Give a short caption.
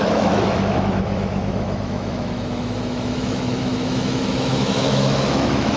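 Vintage car engines running as old open touring cars drive past one after another, the engine note and tyre noise swelling as each car comes close and passes.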